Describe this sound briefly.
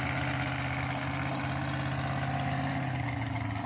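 Engine idling steadily.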